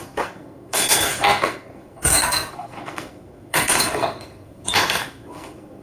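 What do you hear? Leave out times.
Small objects dropped one at a time into empty glass jars.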